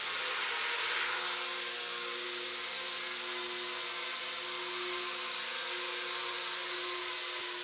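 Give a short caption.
Brushless motors and propellers of a small 4-inch quadcopter on a 3D-printed frame spinning up and hovering: a steady whine over a lower hum, starting abruptly as it takes off.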